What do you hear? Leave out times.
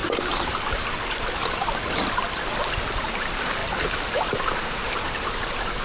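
Steady trickle of a nearby stream, with scattered soft clicks and knocks of food being layered into a clay pot.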